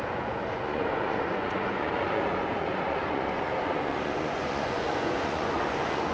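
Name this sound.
jet airliner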